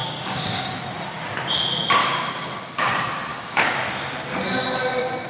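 Badminton rackets striking a shuttlecock in a rally: three sharp hits, a little under a second apart, echoing in a large hall.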